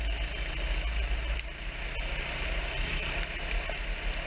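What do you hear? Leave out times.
Go-kart engine running steadily under load, with a deep rumble from wind buffeting the onboard microphone.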